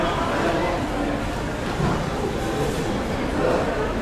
Market Sound
Captation : ZOOM H6
27 July 2022, 12:10